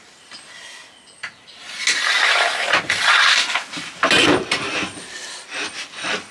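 Long spirit level being slid and scraped across a plywood van floor, then set down on the boards with a loud knock about four seconds in, followed by a few lighter taps and pencil scratches as lines are marked along it.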